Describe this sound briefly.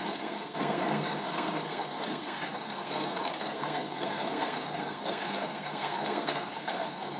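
Donmet 132A micro gas-welding torch flame hissing steadily while melting a weld pool on steel pipe with filler rod.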